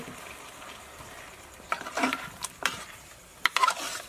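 A metal spoon stirring fish heads in a metal cooking pot, with a run of scrapes and clinks against the pot starting about halfway through. A faint sizzling hiss from the frying sits underneath.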